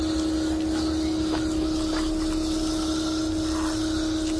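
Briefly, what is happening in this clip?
Small electric pressure washer running steadily, its motor and pump humming while the water jet hisses against a car's windows and body panels.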